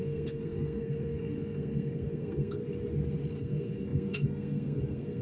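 Steady low rumble of a jet airliner cabin while taxiing, with a steady hum above it and a couple of faint clicks, one near the start and one partway through.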